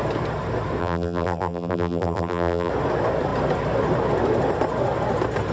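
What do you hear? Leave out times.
Running noise of a miniature railway train heard from on board: a steady rumble and rattle of the wheels on the track, with faint clicks throughout.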